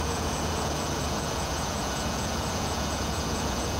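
Steady low background rumble with a faint hiss, and a faint high-pitched pulsing about four times a second.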